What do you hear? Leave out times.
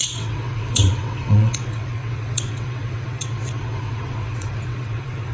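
Metal nail clipper with a clippings catcher snipping fingernails.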